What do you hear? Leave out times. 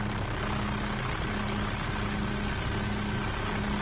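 Helicopter in flight, heard from aboard.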